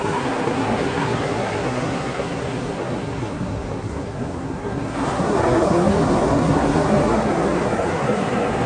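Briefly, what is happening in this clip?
Ocean surf: waves breaking and washing up the beach in slow, repeated surges.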